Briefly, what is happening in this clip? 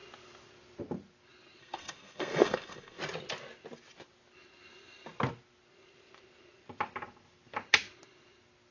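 A cardboard box being handled and emptied, with rustling and irregular knocks and clinks as metal and plastic pipe clamp parts are tipped out and set down on a wooden workbench.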